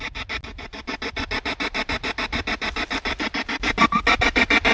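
Ghost-hunting spirit box sweeping through radio stations: a fast, even chopping of radio static, about ten clicks a second, with the hiss growing thinner near the end.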